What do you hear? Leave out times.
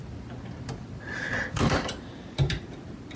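Screwdriver driving down the CPU heatsink's screws on a desktop motherboard: irregular clicks and knocks of the metal tip and screws against the heatsink.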